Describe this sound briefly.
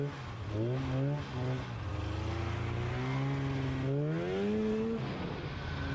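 A 1992 Polaris Indy Trail Deluxe's 488cc fan-cooled two-stroke twin engine revving under load as the sled is ridden.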